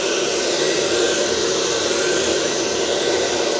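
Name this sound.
hair dryer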